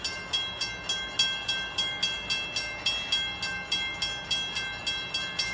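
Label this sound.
crossing bell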